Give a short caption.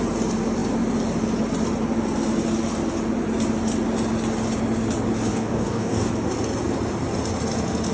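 Electric arc welding.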